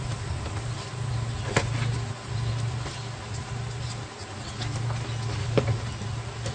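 Light handling noise from a cardboard template being pressed and marked against a car's sheet-steel body panel, with a few sharp clicks, the strongest about one and a half and five and a half seconds in. A low buzz that wavers up and down lies under it throughout.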